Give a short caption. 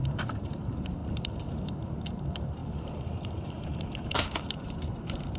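House finches pecking and cracking seed in a clear plastic window feeder close to the microphone: quick irregular clicks and ticks.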